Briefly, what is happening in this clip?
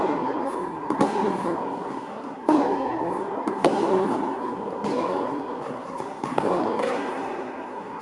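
Tennis rally.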